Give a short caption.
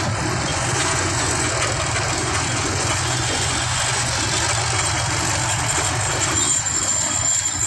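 Motorbike engine running steadily while riding slowly through dense motorbike and truck traffic: a continuous rumble of engines and road noise.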